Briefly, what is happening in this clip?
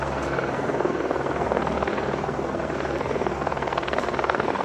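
Hovering helicopters.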